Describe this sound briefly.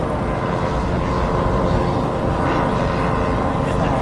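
Three Zenoah 38 two-stroke petrol engines on a giant radio-controlled model aircraft in flight, droning steadily as several overlapping tones.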